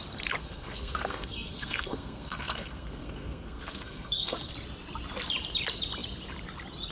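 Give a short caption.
Kayak paddle strokes: the blades dip into the water and drip, making many short splashes and patters at irregular intervals, while small birds chirp in short calls. A steady low rumble runs underneath.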